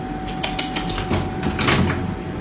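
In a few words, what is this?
room noise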